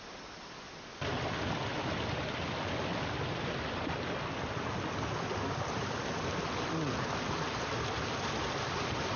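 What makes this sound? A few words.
running water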